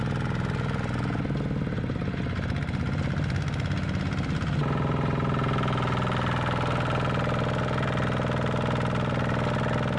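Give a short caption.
Kubota single-cylinder diesel walking tractor running steadily while hauling a loaded trailer through mud.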